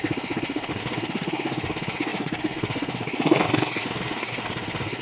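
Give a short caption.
Small motorcycle-type engine of a homemade plane-shaped road vehicle running.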